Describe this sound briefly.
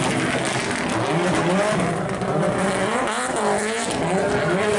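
Subaru Impreza rally car's turbocharged flat-four engine revving hard, its pitch rising and falling again and again through gear changes, over the hiss of tyres sliding on loose dirt.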